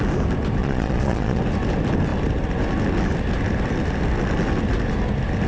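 Wind rushing over the camera's microphone on a bicycle coasting fast downhill: a steady, loud, low rumbling noise.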